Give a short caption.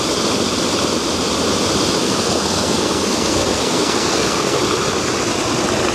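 Steady rushing of the Trusetal Waterfall, a 58-metre artificial waterfall, as water plunges down its rock face.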